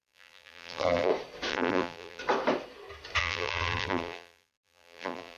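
Cooking spoon stirring a thick masala in a pot, scraping and knocking against the pot in a run of strokes from about a second in until past four seconds, with a couple of faint strokes near the end.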